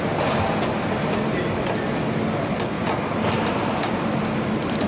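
Factory machinery noise: a steady mechanical hum and hiss with scattered sharp clicks and clanks, about eight of them at uneven intervals.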